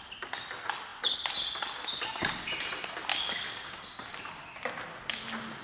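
Table tennis rally: the ball clicking sharply off paddles and the table, many irregular clicks, each with a brief high ping.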